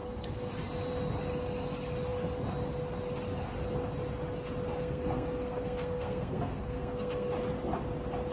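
Automatic flexo printer-slotter and rotary die-cutter carton line running in production: a steady, even machine rumble with a constant mid-pitched hum, and scattered light clicks and clacks as corrugated boards are carried along the belt conveyor.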